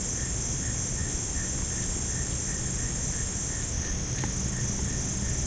Forest Morning #1
Stereo field recording taken at 6AM deep in the woods of rural North Carolina on the eastern seaboard of the United States. Largely free of human sounds.
ambiance, ambience, birds, breeze, field-recording, insects, nature